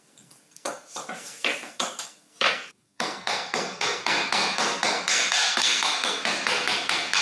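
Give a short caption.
Workshop hand-tool work.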